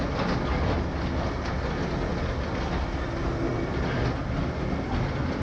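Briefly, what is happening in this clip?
Train running along the track with a steady rumble of wheels on rail.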